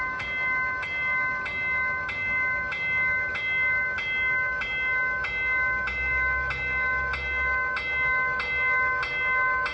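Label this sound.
model train bell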